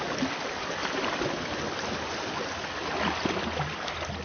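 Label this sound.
waves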